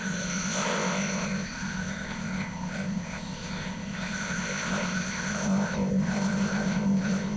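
Water-cooled spindle of a desktop 5-axis CNC milling machine running with a steady hum while its cutter mills a block of pink foam.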